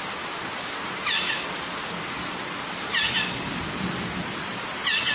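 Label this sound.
animal call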